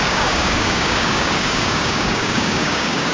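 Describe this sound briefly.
Waterfall and the creek below it rushing: a steady, even hiss of falling and flowing water.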